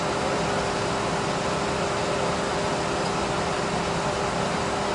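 A vehicle running at idle: a steady hum and hiss with a faint steady tone.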